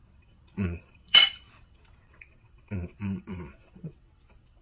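A metal spoon set down on a ceramic dinner plate: one sharp clink with a short ring about one and a half seconds in. A few short, low, muffled sounds come before and after it.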